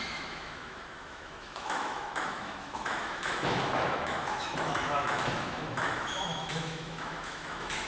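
Table tennis rally: the ball clicks off the bats and the table about twice a second, starting about two seconds in.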